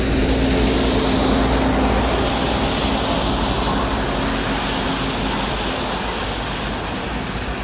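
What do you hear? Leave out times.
City road traffic: one vehicle passes close by.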